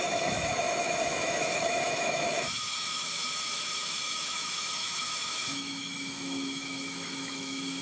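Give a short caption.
Small coal-fired steam locomotive in steam.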